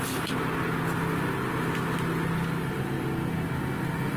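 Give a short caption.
Tarot cards being handled.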